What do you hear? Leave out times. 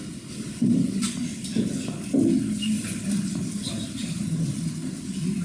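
Low, indistinct murmur of voices in a hall.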